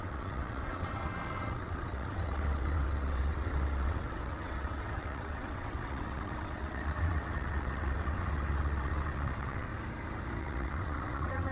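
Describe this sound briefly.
Heavy trucks driving past one after another in a convoy, their diesel engines running, the pitch falling as each one goes by.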